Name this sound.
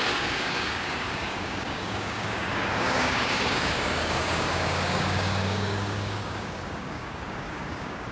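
diesel locomotive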